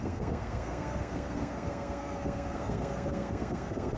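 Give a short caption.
New Holland LM7.42 telehandler's 145 hp diesel engine running while the boom is lowered.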